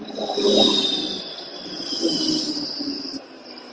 Sound effects > Vehicles
Tram Sound
15, mics, light, iPhone, Pro, Tram, city, rain